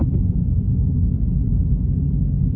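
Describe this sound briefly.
Steady low road and engine noise inside a moving car's cabin.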